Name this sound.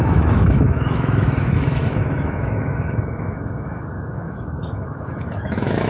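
traffic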